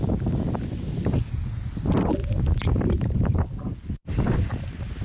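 Strong wind buffeting a GoPro's microphone: a gusty, uneven low rumble with scuffs of the camera being handled. The sound cuts out for an instant about four seconds in.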